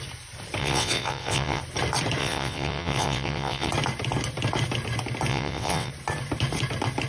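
A metal spoon stirring and scraping onion and chilli powder around a metal wok, with irregular clinks of the spoon against the pan, busiest through the middle and thinning out near the end.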